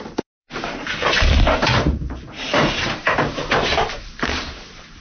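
Handling noise: a string of knocks and scrapes against wooden boat panelling as an electrical cable is pulled out and rerouted.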